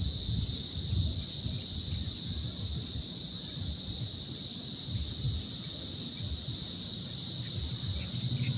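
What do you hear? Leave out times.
A steady, high-pitched drone of insects. Beneath it, low, irregular rumbling of wind on the microphone.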